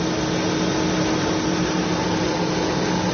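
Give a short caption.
Kaeser AS 31 25 hp rotary screw air compressor running steadily: a loud, even drone of motor and airend with a steady hum under a broad hiss.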